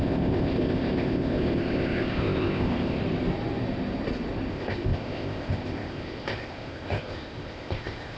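Passenger train coaches rolling past at close range: a steady rumble of wheels on rails, louder in the first half, with a scattering of sharp clicks from the wheels over rail joints later on.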